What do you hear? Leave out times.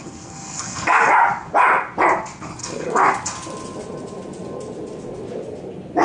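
A dog barking: several short barks in quick succession.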